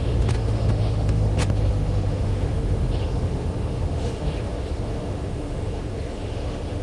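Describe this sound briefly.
Outdoor waterhole ambience: small birds chirping now and then over a steady low rumble and a faint steady hum.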